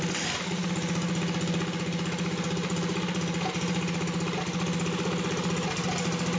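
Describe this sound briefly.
Briggs & Stratton single-cylinder mini bike engine running at a steady idle.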